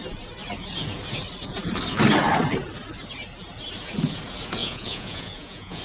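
Birds chirping in short repeated calls, with a brief rustling noise about two seconds in.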